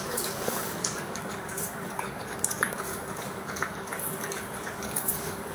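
Puppy eating wet, mushy food from a stainless steel bowl: steady wet lapping and chewing, dotted with small clicks.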